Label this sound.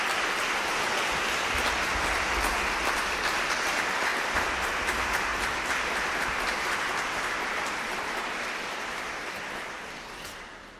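audience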